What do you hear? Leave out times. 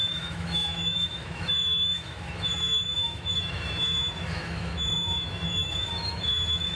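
Rusty freight cars of a CSX rail train (gondolas and rail racks) rolling past as the train shoves in reverse into a siding, with a steady low rumble.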